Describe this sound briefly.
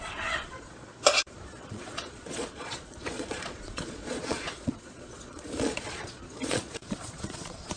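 Scattered knocks, taps and clinks of bowls and utensils being handled on a table, with chickens clucking now and then.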